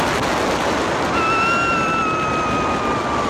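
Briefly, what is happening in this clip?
Wind rushing hard over a phone's microphone on a moving roller coaster, with riders' long held screams.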